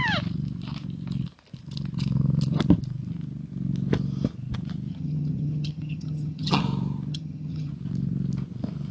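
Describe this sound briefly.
Sphynx mother cat purring steadily while nursing newborn kittens.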